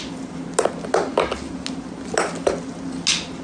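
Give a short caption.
Metal pincers gripping and prying at the heel of a leather shoe.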